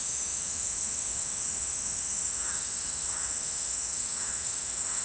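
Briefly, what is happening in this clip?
Dense insect chorus: a loud, steady, high-pitched drone.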